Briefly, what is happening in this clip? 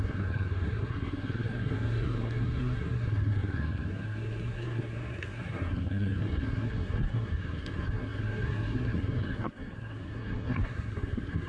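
Suzuki KingQuad ATV engine running steadily as it rides along a bumpy dirt trail, its pitch rising and falling slightly with the throttle, with rattles from the machine.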